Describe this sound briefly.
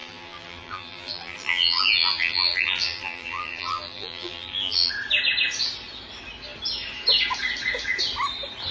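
Newborn Australian Shepherd puppies squeaking while they nurse, a busy, continuous run of short, high chirping squeaks.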